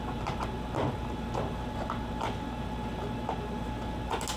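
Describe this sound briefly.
Scattered plastic clicks and knocks of a netbook being handled on a desk: the battery pack fitted back into its bay, the machine turned over and its lid opened. A faint steady hum runs underneath.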